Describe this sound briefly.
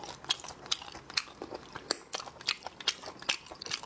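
Close-miked eating of sheep blood sausage in chili and herb dressing: biting and chewing as a dense, irregular run of short sharp clicks and mouth sounds, picked up by a clip-on microphone.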